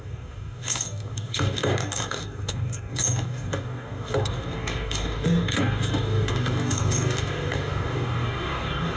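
Hollow plastic toy balls clicking and knocking against each other and the tile floor as kittens bat them around: scattered sharp knocks, the loudest about two seconds in and again near six seconds, over a steady low hum.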